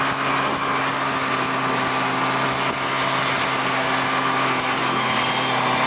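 Snowmobile engine running steadily under way, its note stepping up right at the start as it picks up speed, then holding, with track and wind noise around it.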